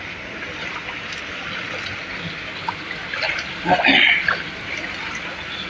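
Water pouring and splashing into a swimming pool from slide outlets, a steady hiss of falling water. About three and a half seconds in there is a brief louder burst over it.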